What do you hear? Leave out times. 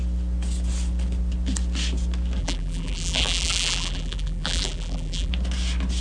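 A sheet of printer paper being folded and creased by hand: soft rustling swishes as fingers slide along the folds, with scattered light clicks and taps.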